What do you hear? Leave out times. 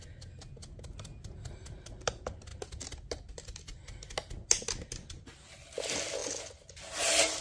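Irregular scraping, tapping and sharp clicks of hand work on a furnace's refractory lining.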